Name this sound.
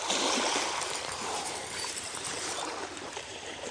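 waves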